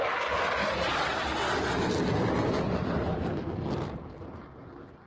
Fighter Jet 2
Celebrations took place in İzmit yesterday (on 25 June) on the 101st anniversary of its liberation during our war of independence against occupying forces. I recorded this fighter jet during its flight with TW Recorder on my iPhone SE 2nd Generation and then extracted some sections where not much except the plane itself was heard.
aeroplane, airplane, F16, fighter, fighter-jet, fly, flying, jet, plane